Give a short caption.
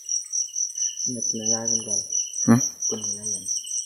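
Night insects trilling steadily in two rapidly pulsing high notes, one higher than the other.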